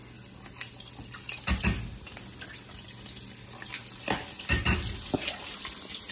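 Hot frying oil in a cast iron Dutch oven sizzling as spoonfuls of hush puppy batter are dropped in, the sizzle growing louder in the second half. A few sharp clicks and taps from the metal scoop come in between.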